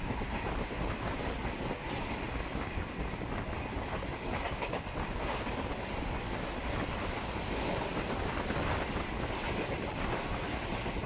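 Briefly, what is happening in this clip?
Passenger express train running at speed, heard from an open coach doorway: a loud, steady rumble and rush of air, with the wheels clattering over the rail joints.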